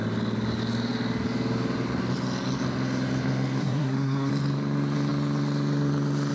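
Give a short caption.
A pulling tractor's engine running flat out under load.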